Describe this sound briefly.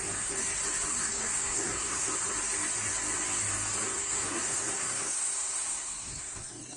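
Corded electric hand drill running steadily as it bores a hole through a washing machine's control panel.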